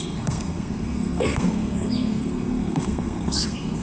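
A basketball bouncing on a court in a few sharp knocks, the loudest about half a second in and others near one and a half and three seconds, with birds chirping in the background.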